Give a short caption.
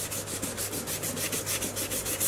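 Sandpaper rubbed by hand in quick back-and-forth strokes along the edge of a wood-veneered cabinet corner, in several spells with short pauses between them, smoothing the veneer edge flush at the corner.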